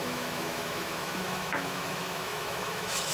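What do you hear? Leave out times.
Stir-fry in a nonstick frying pan with a steady hiss of cooking, broken by a handful of sharp clicks and taps of utensils and sauce bottles against the pan.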